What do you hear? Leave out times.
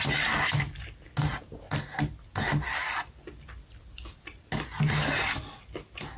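A person eating instant ramen: irregular chewing and mouth noises.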